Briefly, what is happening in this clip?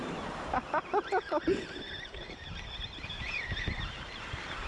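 Small waves washing onto a sandy beach, with wind buffeting the microphone.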